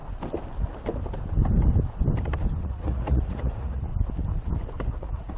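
Paws of two Australian Shepherds pattering in a quick, uneven rhythm on packed snow as they pull a sled, over a low steady rumble of the sled moving over the snow.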